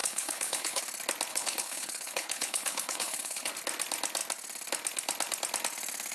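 Small model oscillating-cylinder hit-and-miss engine running at its set speed: a fast, even clatter from the mechanism, with louder firing beats every half second to a second as it goes in and out of hit and miss. The drum-like benchtop under it makes it sound louder.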